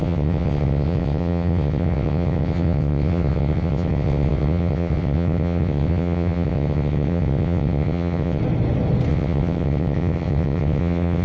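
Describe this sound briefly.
Steady engine and road noise inside a moving vehicle's cabin, with a constant low drone.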